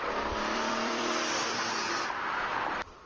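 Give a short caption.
BMW E46 M3's straight-six engine accelerating hard, its pitch climbing through the revs with two drops at gear changes.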